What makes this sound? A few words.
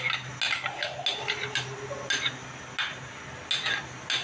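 kitchen utensils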